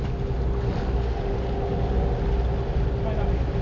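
A sportfishing boat's inboard engines running steadily while trolling: a continuous low rumble with a steady hum over it, mixed with the rush of wake water and wind.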